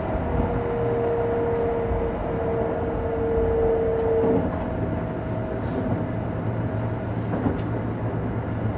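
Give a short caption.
Inside a Kintetsu 5200 series electric train motor car while it runs: a steady rumble of wheels on rail.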